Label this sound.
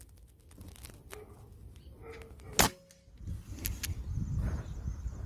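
air rifle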